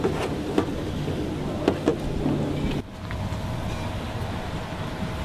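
A few sharp clicks and knocks from a clear braided vinyl hose being worked onto a fitting by hand, the loudest near the end, over a steady background rumble. A faint steady hum joins the rumble about two and a half seconds in.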